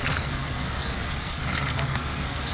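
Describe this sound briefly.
Water lapping and trickling against the hull of a small fishing boat sitting on open water, with a few soft splashes over a faint steady low hum.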